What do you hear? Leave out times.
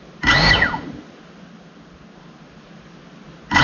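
Brushless motors of a GEPRC Cinelog 35 6S FPV drone lying still on the floor after a crash, spun up in three short bursts, each dying away with a falling whine.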